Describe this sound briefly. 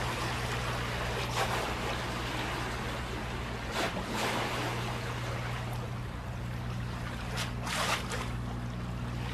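Small waves lapping and slapping against a concrete harbour wall.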